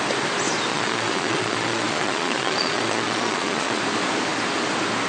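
Steady hiss of water outdoors, from flowing floodwater and rain.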